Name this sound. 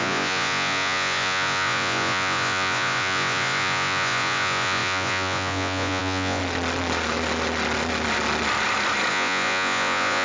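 jet ski engine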